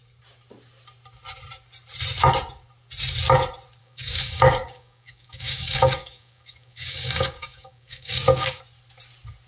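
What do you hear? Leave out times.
A Chinese vegetable cleaver chops through broccoli onto a wooden cutting board, nine strokes in all. Each stroke is a short crunch through the stalk and florets, ending in a sharp knock of the blade on the wood.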